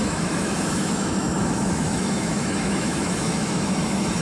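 Jet engine running steadily in an indoor test cell: an even rushing noise with a low hum underneath.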